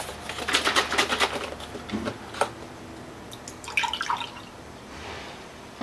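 Liquid poured from a paper carton into a ceramic mug, splashing for about a second and a half, followed by a second, shorter pour from another carton about three and a half seconds in.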